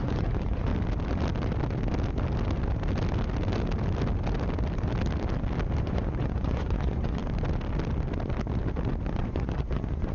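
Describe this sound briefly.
Steady wind rushing over the microphone, with the road and tyre noise of a vehicle driving at highway speed.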